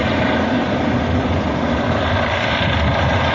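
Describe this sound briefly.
Helicopter close by, its rotors and engine running steadily as it manoeuvres to land.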